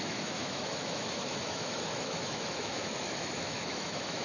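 Shallow stream water rushing over flat rock at the brink of a waterfall: a steady, even rush.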